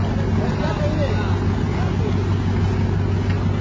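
Passenger ship's engine running with a steady low hum under an even rushing noise of wind and water, with faint voices over it.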